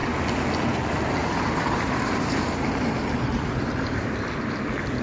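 Wind buffeting the microphone: a steady rumbling rush with an even hiss above it.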